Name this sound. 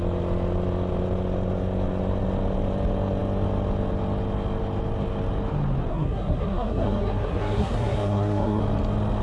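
motorcycle engine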